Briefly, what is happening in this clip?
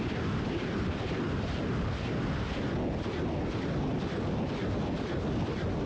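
BM-21 Grad multiple rocket launcher firing a salvo: a continuous loud roar of rocket motors.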